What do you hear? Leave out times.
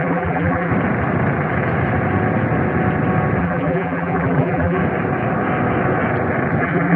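Electric scooter on the move.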